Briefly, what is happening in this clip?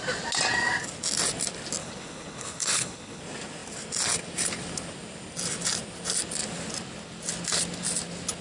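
Bitter gourds (karela) being scraped and sliced on a bonti blade.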